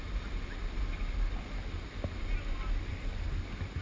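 Wind buffeting an action camera's microphone as its wearer rides down a groomed snow slope, with the hiss of sliding over packed snow: a steady low rumble.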